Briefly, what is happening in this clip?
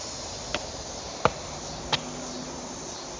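Steady high-pitched chirring of summer insects in the trees.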